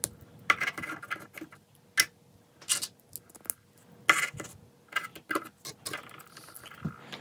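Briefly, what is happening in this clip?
Small plastic clicks and light scrapes of LEGO minifigure parts being handled: helmets pulled off and pressed onto clone trooper minifigures.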